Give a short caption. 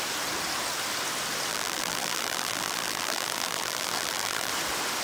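Shallow stream running over pebbles and stones: a steady, even rush of water.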